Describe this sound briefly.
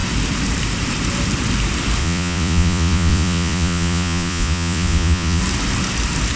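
Heavy rain pouring steadily.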